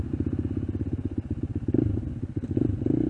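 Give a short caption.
Dirt bike engines idling with a steady low chug.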